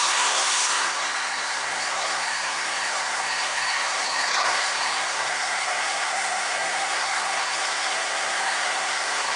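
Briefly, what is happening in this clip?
A steady machine whine with several tones that dip and rise together.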